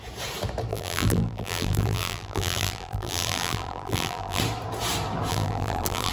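Rhythmic rubbing or scratching strokes, about two or three a second, with a few soft low thumps among them.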